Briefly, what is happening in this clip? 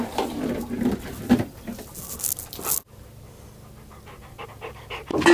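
Labrador retriever panting in irregular bursts.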